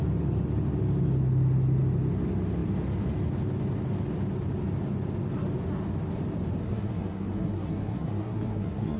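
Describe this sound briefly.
Inside a New Flyer Xcelsior XN40 natural-gas city bus at road speed: the engine's steady drone under road noise.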